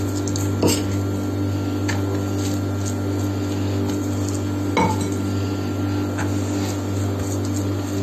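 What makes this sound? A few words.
spoon and bowl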